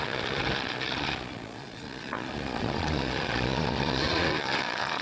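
Mitsubishi Lancer Evolution rally car's turbocharged four-cylinder engine approaching at speed on gravel, growing louder over the last couple of seconds as the car comes closer.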